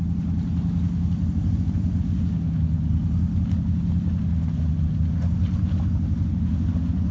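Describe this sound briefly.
Off-road Jeep engines running under load as they crawl up steep rocky trails, the note wavering with the throttle.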